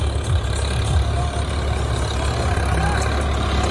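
Diesel tractor engine running steadily.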